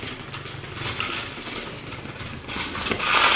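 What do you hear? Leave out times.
Electric go-kart powered by an electric skateboard drive, rolling over brick paving toward the microphone.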